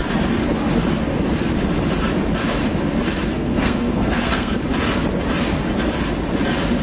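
Passenger train running on the line: a steady loud rush of wheels and coach noise with a rapid, irregular clatter of wheels over rail joints.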